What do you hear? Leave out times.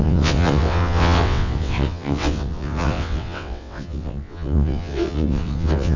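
Wind buffeting the microphone and sea water washing against a small boat's hull, a steady low rumbling noise. Scattered knocks and rustles come from the line and the boat being handled.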